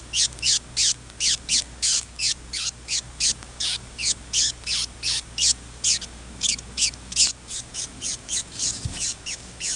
sound of noisy and exotic beatle, São Sebastião da Grama - SP, Brasil - sound of noisy and exotic beatle
Paisagem Sonora:
This soundscape archive is supported by Projeto Café Gato-Mourisco – an eco-activism project host by Associação Embaúba and sponsors by our coffee brand that’s goals offer free biodiversity audiovisual content.
Recorded with a Canon DlSR 5d mark II
We apreciare a lot your visit here. Have fun! Regards
Região Sudeste, Brasil, 18 March 2022